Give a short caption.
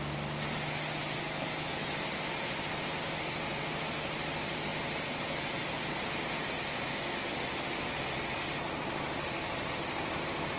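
Large sawmill band saw running steadily between cuts, not in the wood.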